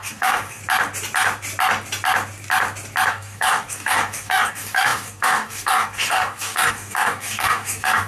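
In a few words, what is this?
ping pong ball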